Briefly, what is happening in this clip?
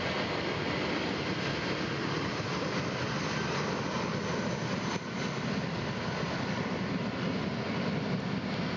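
Airbus A319 jet airliner's twin turbofan engines at takeoff power.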